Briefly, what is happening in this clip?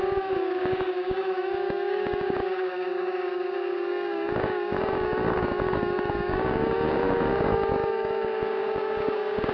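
Propeller engine of the small aircraft carrying the camera, running at a steady high drone that wavers only slightly in pitch, with wind buffeting the microphone in gusts.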